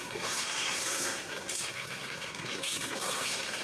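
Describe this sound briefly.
Cooking: metal utensils clinking and scraping in a pot or pan over a steady sizzling hiss, with a few sharp clinks.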